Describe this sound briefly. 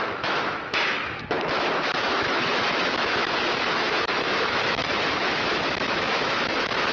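A ground firework burning with a loud, steady hiss of spraying sparks.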